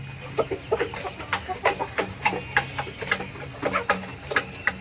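A flock of Golden Misri and desi hens with roosters clucking softly: short, scattered clucks, a few a second.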